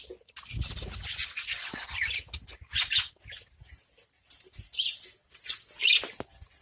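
Budgerigars chirping in short, high calls, several times over, with camera handling rubs and light knocks.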